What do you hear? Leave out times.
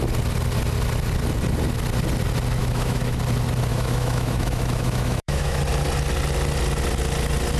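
Case 446 garden tractor engine running steadily while driving its front-mounted snowblower.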